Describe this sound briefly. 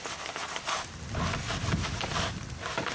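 A bristle wheel brush scrubbing a foam-covered alloy wheel: rapid back-and-forth rubbing strokes between the spokes, with a few sharper clicks here and there.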